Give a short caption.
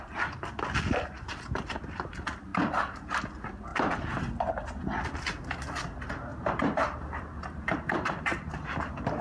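A man's running footsteps on concrete, irregular sharp steps, scuffs and quick stops, with hard panting breaths from the sprint.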